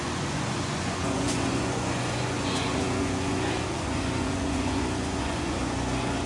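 A steady low motor hum that shifts slightly in pitch about a second in, with a couple of faint ticks.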